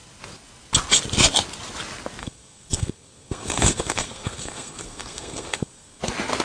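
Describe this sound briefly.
Leaves and twigs rustling and snapping in short, irregular bursts of crackling.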